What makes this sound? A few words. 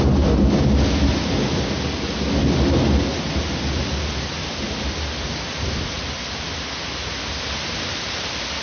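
thunder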